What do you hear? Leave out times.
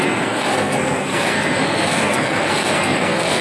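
Woven-sack cutting machine running steadily, a continuous mechanical clatter.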